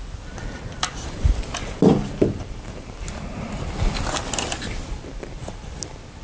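Handling noises from metal mining-frame parts being worked apart by hand: scattered small clicks and scrapes, with one sharp knock about one and a half seconds in.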